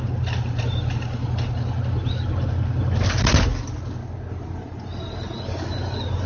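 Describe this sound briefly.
Car driving, heard from inside the cabin: a steady low rumble of engine and road noise.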